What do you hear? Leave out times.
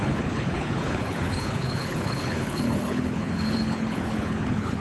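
Busy street-market ambience dominated by steady traffic noise.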